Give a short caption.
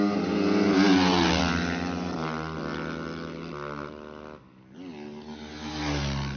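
Motorcycle engines running loud and passing close by, with engine pitch shifting as the riders ride around.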